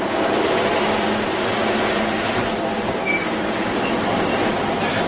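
2001 Ford Escort ZX2's 2.0-litre four-cylinder engine running hard at track speed, heard from inside the cabin over steady road and wind noise.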